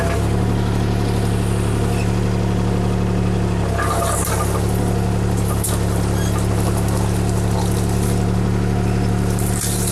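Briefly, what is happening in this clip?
CAT 303C CR mini excavator's diesel engine running steadily as the machine backs away.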